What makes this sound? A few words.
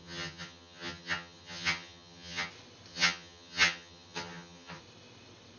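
frying pan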